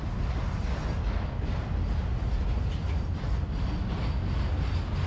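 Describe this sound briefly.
Freight train of autorack cars rolling past close by: a steady, loud, deep rumble of steel wheels on rail that keeps on without a break.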